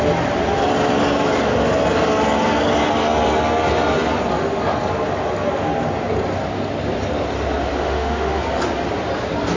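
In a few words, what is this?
background noise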